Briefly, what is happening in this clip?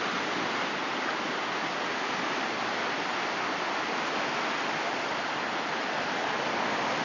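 Muddy floodwater rushing fast down a creek swollen by flash flooding, a steady, unbroken rush of water.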